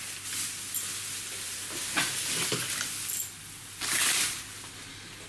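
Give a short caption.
Metallic foil tinsel garland rustling and crinkling as it is handled, in short irregular bursts.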